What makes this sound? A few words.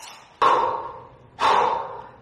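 breathing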